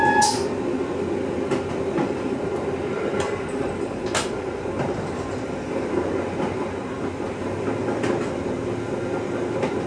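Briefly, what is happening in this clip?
Fiat-built diesel railcar (ex-SJ Y1) running steadily on the track, heard from the driver's cab as an even engine and running noise.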